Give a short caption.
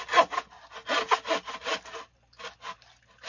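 Wooden frame saw cutting along the length of a wooden plank in steady back-and-forth strokes, in several runs with short pauses.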